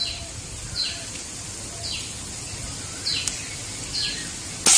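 A Precihole NX200 Athena break-barrel spring-piston air rifle fires once near the end: a single loud, sharp report. Before it, a bird repeats a short falling chirp about once a second.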